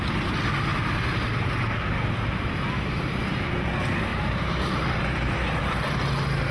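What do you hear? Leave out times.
Steady road traffic: vehicle engines running and passing.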